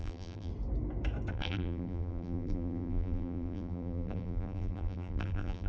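Light, scattered clicks and taps of small wooden pieces being handled and set down on a windowsill: wooden nutcracker figures and the little date blocks held by a Santa nutcracker.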